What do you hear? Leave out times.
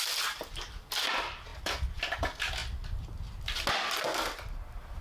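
Skateboard on a concrete floor: wheels rolling with a low rumble in several short runs, broken by sharp pops, slaps and clatters of the deck as flip tricks are tried.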